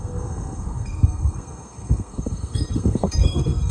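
Metal chimes ringing: several clear high tones of different pitches sounding together and ringing on, most of them starting a little before three seconds in. Irregular low rumbling lies underneath.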